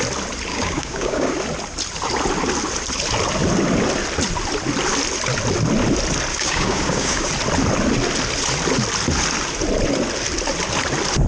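Kayak paddle strokes dipping and splashing in the water in uneven swells. Wind starts buffeting the microphone about a second before the end.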